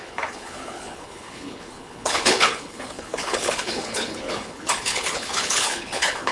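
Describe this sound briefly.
Aluminium pots and a stainless steel tray clinking and knocking as dried pollack are handled and laid into the pots, in several clusters of light metallic knocks with short quiet gaps between.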